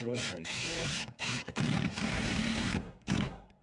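DeWalt cordless driver driving screws into rough-sawn wooden boards: a long run of about two seconds from about a second in, then one short burst near the end. A brief hum of voice comes just before it.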